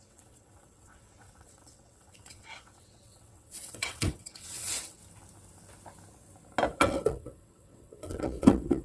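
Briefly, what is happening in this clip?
Kitchen clatter at the stove: several bursts of pot and utensil noise over a faint steady hiss of water.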